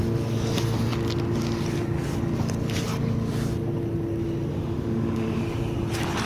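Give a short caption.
A motor running steadily, a low hum that holds one pitch throughout, with a few faint short knocks over it.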